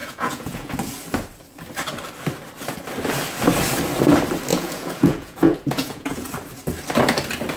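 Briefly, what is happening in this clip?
Cardboard packaging being handled: box flaps folded open and inner cardboard inserts slid out, scraping and knocking on a wooden tabletop, with short squeaks of cardboard rubbing on cardboard.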